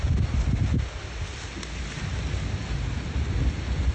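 Low, irregular rumbling thumps on the microphone for about the first second, of the kind wind gusts or handling make, then a steady faint outdoor hiss.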